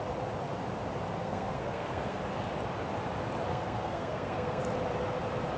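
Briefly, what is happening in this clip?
Steady outdoor background noise: an even, constant hiss in the woods, with a few faint, short, high chirps scattered through it.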